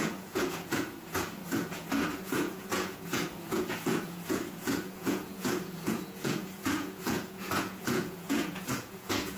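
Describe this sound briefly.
A football slapping into the hands as it is passed rapidly around the waist, hand to hand.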